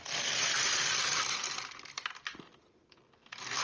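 Silver Reed LK150 mid-gauge knitting machine carriage pushed by hand across the needle bed, rattling over the needles, twice, once each way. These are the two rows of yellow in a two-colour tuck-stitch pattern, with a few clicks between the passes.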